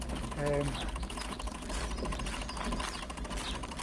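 Bicycle freewheel hub ticking rapidly and evenly as the rider coasts along a dirt path, over a low steady rumble.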